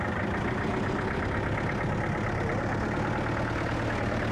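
A 4x4 jeep's engine idling steadily close by.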